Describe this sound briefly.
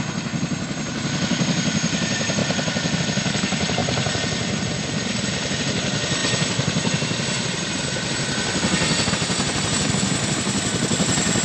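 CH-47 Chinook tandem-rotor helicopters running close by.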